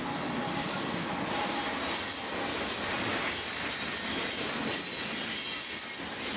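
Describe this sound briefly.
Union Pacific diesel freight locomotive's horn sounding the grade-crossing signal: long, long, short.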